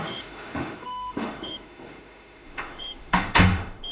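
Hospital patient monitor beeping in short high tones about every second and a half, with a lower tone about a second in. Soft rustling rushes of noise run between the beeps, and a louder rush of noise comes near the end.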